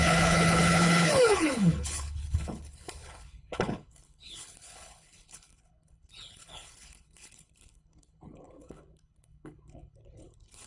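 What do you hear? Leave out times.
Electric drill running steadily, spinning a metal gun barrel's muzzle against fine sandpaper to polish the crown: a steady motor whine over a scraping hiss.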